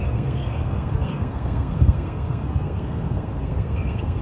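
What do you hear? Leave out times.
Scattered short bird chirps over a steady low rumble of outdoor background noise.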